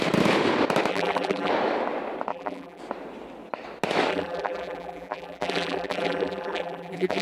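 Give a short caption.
Fireworks display.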